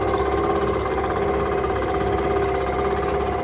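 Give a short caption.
S&B Kentmatic P-300 Super 8 film projector running: a steady motor and fan hum with the fast, even clatter of the film being pulled through the gate.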